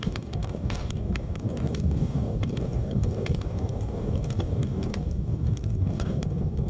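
Wood fire in a fireplace crackling: a steady low rumble of flames with scattered sharp pops of burning wood, the loudest about six seconds in and again near the end.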